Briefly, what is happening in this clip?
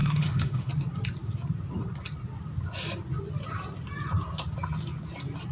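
Close-up eating sounds: a hand squishing and mixing rice on a steel plate, and wet chewing with many short lip and mouth clicks.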